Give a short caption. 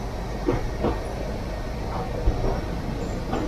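Ford Model T rail car running along the track, heard from inside its wooden cab: a steady rumble from its small four-cylinder side-valve engine and running gear, with irregular knocks and rattles as it rolls over the rails.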